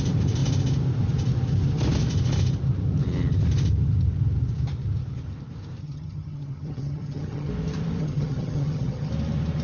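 Steady low engine and road rumble heard from inside a moving bus. It eases off a little past halfway, then a faint rising whine comes in near the end as the rumble builds again.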